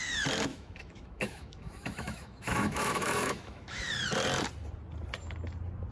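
Cordless drill driving screws into wood, in three short bursts with the motor pitch swooping up and falling away.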